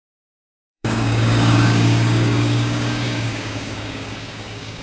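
A motor vehicle's engine running, with a steady low hum over road or engine noise. It cuts in suddenly about a second in and fades over the last two seconds.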